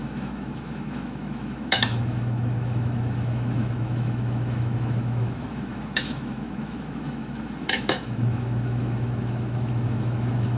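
Dishes clinking during a meal: a few short sharp clinks, a pair about one and a half seconds in, one midway and a quick pair about seven and a half seconds in, over a low hum that cuts in and out.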